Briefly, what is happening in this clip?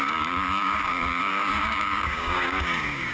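Motocross bike engine revving hard, its pitch climbing and falling over and over as the rider works the throttle and shifts through the gears.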